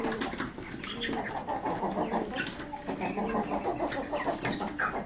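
Domestic chickens and pigeons calling in a shared coop: a continuous run of short, low clucking and cooing calls, with small clicks and scratches mixed in.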